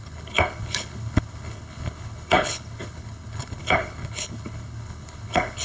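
Kitchen knife cutting into carrot slices on a wooden cutting board: five separate sharp knocks, a second or more apart.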